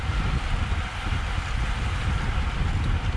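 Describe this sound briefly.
Wind buffeting the microphone of a GoPro on a road bike at racing speed: a loud, uneven low rumble with a rush of air over it.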